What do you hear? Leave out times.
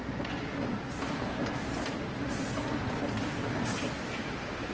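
Automated warehouse roller conveyors and tote lift running.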